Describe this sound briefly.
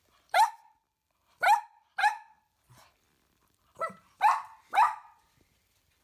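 Cavalier King Charles spaniel puppy barking: about a dozen short, sharp barks, most of them in quick pairs, with pauses between.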